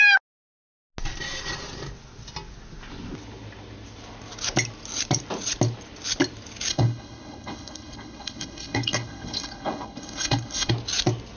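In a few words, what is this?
chewing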